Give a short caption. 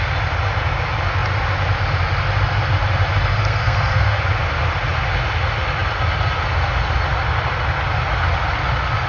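Heavy diesel earthmoving machinery, a bulldozer at work, running steadily: a continuous low engine sound with a broad mechanical noise above it.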